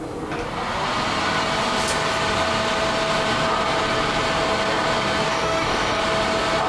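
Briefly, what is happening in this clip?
Elevator car closing up and starting to travel: a sharp click as the doors finish closing.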